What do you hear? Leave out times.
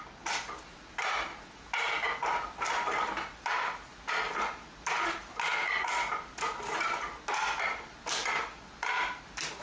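Wing Chun wooden dummy (mook yan jong) being struck: quick runs of hard wooden knocks and clacks as forearms and palms hit its wooden arms, with a couple of short pauses between sequences.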